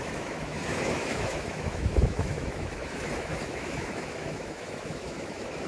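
Heavy rain and hail pouring down, a steady dense hiss of falling water and hailstones, with a couple of sharper knocks about two seconds in.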